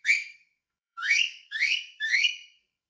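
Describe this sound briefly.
Sheepdog herding whistle commands: a series of sharp, high whistle blasts in short groups with silent gaps. Most are quick upward-sweeping notes.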